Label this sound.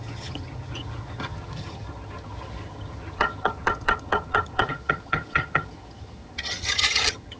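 trowel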